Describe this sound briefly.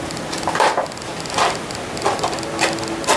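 Scattered clicks and light rustles of a small wrapped gift being unwrapped and handled by hand.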